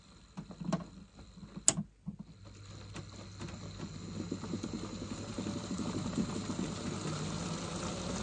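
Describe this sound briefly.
Toy washing machine's small drum motor starting up after a couple of clicks.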